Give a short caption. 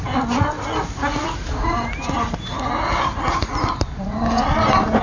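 Brahma chickens clucking in a run of short, repeated clucks.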